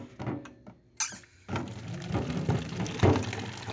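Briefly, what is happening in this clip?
A plastic basin and rag handled in a stainless steel sink, knocking and scraping.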